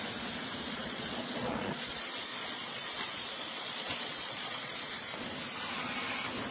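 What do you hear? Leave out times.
A 200A CNC plasma cutter cutting 10 mm carbon steel: the plasma arc and its air jet give a loud, steady hiss.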